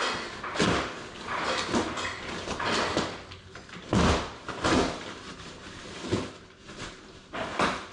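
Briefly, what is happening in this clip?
A tall cardboard shipping box and its packing being handled, with rustling and scraping and several sharp knocks and thumps scattered through.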